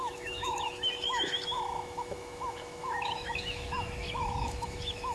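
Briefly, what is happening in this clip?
Wild birds chirping and chattering in the bush.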